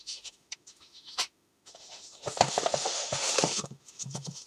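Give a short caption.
Scattered light clicks and rustles of packages and a paper gift bag being handled.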